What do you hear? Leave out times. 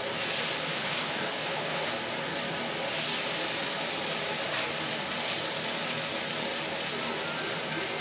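Kitchen noise at a burger grill: a steady frying hiss over a steady mechanical hum.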